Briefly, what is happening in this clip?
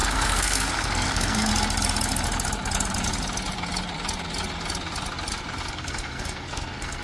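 Diesel engines of a JCB 3DX backhoe loader and Massey Ferguson tractors running.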